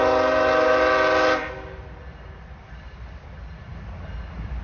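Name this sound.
train horn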